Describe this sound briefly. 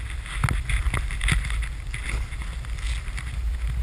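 Snowboard riding through deep powder, a steady low rumble with a faint hiss of snow spraying over the camera.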